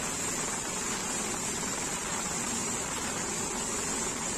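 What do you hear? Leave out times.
Coastguard rescue helicopter hovering low overhead: loud, steady rotor and engine noise with a high whine running through it, and the rotor downwash buffeting the microphone.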